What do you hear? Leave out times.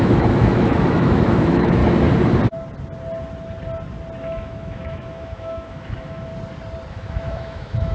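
Seibu 20000-series electric train approaching and passing close by.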